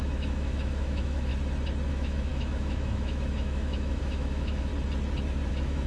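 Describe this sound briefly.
Heavy diesel machinery engines running steadily over a deep low rumble, with a faint, even ticking.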